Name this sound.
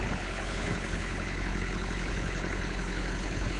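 backhoe engine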